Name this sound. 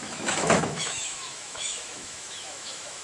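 plastic box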